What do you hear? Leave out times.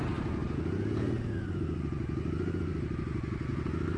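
Honda Shadow 750 ACE's liquid-cooled V-twin idling steadily at a stop.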